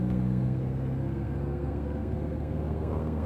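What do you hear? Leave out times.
Car engine and road rumble heard from inside a moving car in city traffic. The engine note climbs steadily as the car accelerates.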